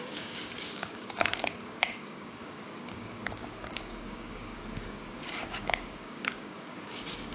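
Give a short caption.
Pieces of jaggery being added a little at a time into a plastic bowl on a kitchen scale.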